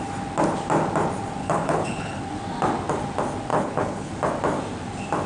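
Marker pen tapping and scraping on a whiteboard while writing fractions, a run of short, irregular taps.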